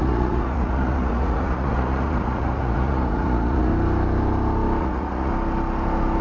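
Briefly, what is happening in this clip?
Motorcycle engine running at a steady road speed, with wind and road noise.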